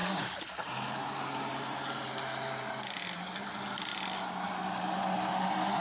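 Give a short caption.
Thrasher RC jet boat's electric water-jet drive, on a 4S battery, running across the water with a steady hum.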